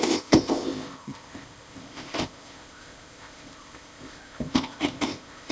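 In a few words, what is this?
paper rustling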